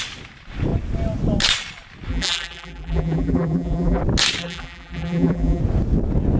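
Mexar .22LR rifle by Mendoza firing five sharp cracks, about one to two seconds apart.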